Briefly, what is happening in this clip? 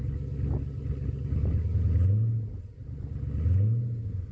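Dodge Charger Scat Pack's 6.4-litre 392 Hemi V8, exhaust open with the mid-muffler deleted, starting up.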